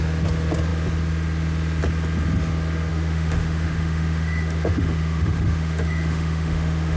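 Steady low hum of an idling car engine, with a few light clicks as the Nissan's push-button start is pressed during a jump start.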